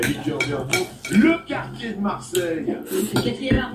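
Cutlery and ceramic dishes clinking during a meal: a series of separate clicks against a plate, with one louder knock near the end.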